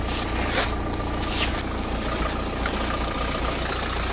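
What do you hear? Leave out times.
Hand snow brush sweeping snow off a car's windscreen and body in repeated short scraping strokes, over a steady low hum.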